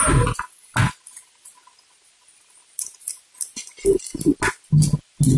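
Small plastic clicks and handling knocks from a Dell laptop's case and parts being taken apart by hand, with a silent gap of about two seconds in the middle.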